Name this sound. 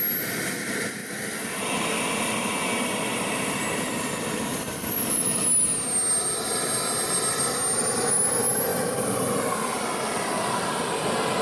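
jet turbine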